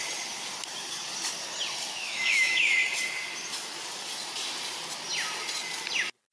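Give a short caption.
A series of short, high chirping calls, each sliding quickly down in pitch, sounding singly and in quick clusters over a faint outdoor hiss.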